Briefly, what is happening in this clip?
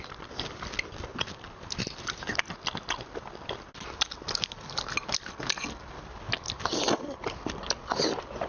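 Close-miked chewing of glazed pork belly: a dense, irregular run of short mouth clicks and smacks.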